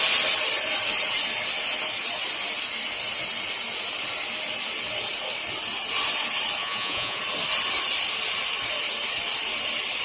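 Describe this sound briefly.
Tomato sauce sizzling in hot butter on browned onions in a metal pan.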